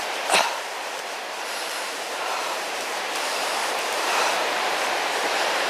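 Steady rushing of a rocky river running over boulders, with one sharp click a little under half a second in.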